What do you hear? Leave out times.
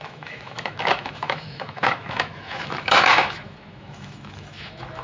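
A toddler's toys knocked and clattered about.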